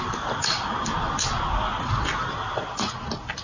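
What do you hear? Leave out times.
Close-up eating sounds from a mouth: wet lip smacks and sucking clicks as soup is licked off the fingers.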